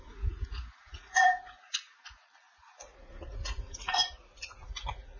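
A steel serving spoon clinks sharply against the dishes twice, each strike ringing briefly, between soft close-up chewing and mouth sounds.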